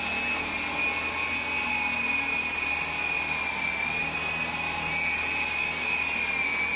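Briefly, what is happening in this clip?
MJX T-10 coaxial RC helicopter in flight: a steady high whine from its electric motors and spinning rotors, the pitch wavering slightly as the throttle changes.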